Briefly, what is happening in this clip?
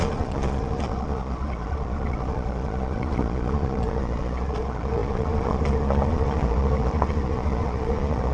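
Touring motorcycle's engine running at a steady speed over a rough gravel road, with a constant low rumble.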